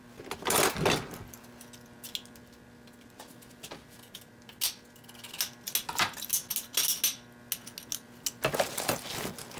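Seasoning containers handled on a counter: scattered clicks and rattles, with a louder rustling burst about half a second in, a run of quick clicks in the middle and another burst near the end.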